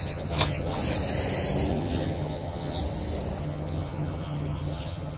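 Footsteps through grass and rubbing handling noise from a moving camera while walking dogs on leashes, with one sharp click about half a second in.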